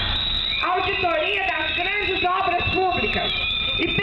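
A voice amplified through a loudspeaker, harsh and distorted, going on without pause, with a rough noisy burst in the first second.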